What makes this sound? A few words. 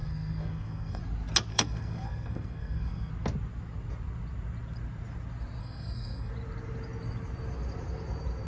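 car door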